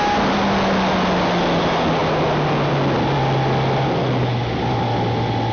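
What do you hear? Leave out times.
Onboard engine note of a vehicle at speed on a race circuit, loud, under heavy wind rush on the microphone.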